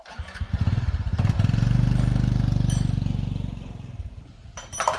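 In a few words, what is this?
motorcycle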